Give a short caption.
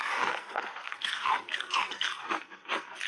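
Close-miked chewing of a mouthful of crunchy refrozen shaved ice.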